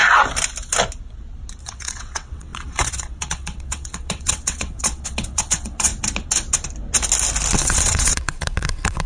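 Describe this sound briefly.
Thin clear plastic packaging crinkled and scratched by hand, close to the microphone: irregular crackles and scrapes.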